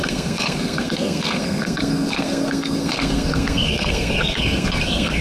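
Footsteps crunching and crackling on dry leaf litter and earth while walking, a few irregular clicks a second, over steady insect chirring.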